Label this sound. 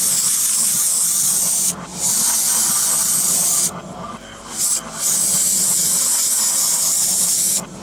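spray can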